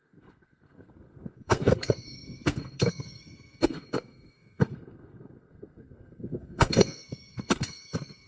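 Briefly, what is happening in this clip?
Rifle shots in short, irregular strings: sharp cracks, the loudest each trailed by a brief metallic ring, with fainter shots from other firing lanes in between.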